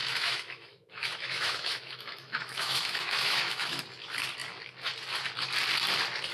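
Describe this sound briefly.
Packaging being unwrapped by hand: crinkling and crumpling in irregular bursts.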